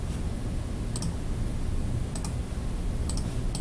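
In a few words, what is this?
computer mouse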